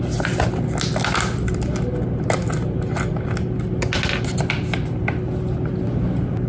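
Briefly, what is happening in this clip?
Steady low hum of room ambience, with scattered clicks, taps and rustling from handling things.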